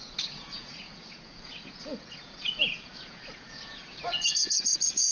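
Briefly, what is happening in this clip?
A person hissing through the teeth: five quick sharp 'ts' hisses.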